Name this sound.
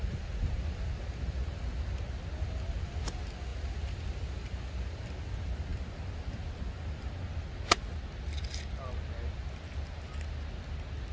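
golf club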